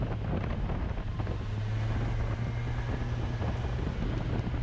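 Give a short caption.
Motorcycle engine running at a fairly steady speed, a low drone, under heavy wind noise on the microphone.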